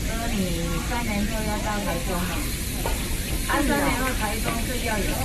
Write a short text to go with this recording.
Two women are sharing religion, There are people playing badminton nearby, Birds, Sony PCM D50 + Soundman OKM II